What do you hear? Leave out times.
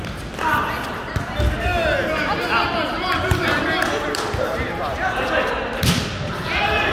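Overlapping voices of volleyball players calling and talking during a rally in a large hall.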